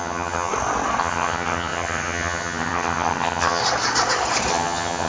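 Street traffic noise: a steady low rumble of motor vehicles running, with a few light clicks about two-thirds of the way through.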